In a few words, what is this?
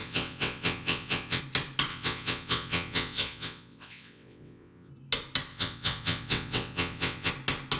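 hammer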